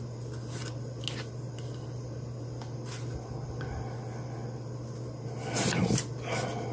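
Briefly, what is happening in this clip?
Canadian polymer $20 banknotes being leafed through by hand, giving a few short, crisp rustles and snaps as notes slide off the stack, over a faint steady low hum.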